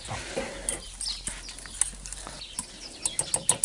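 Wire whisk clicking against a stainless steel saucepan as a melting cheese sauce is stirred; a quick run of regular clicks, about six a second, starts about three seconds in.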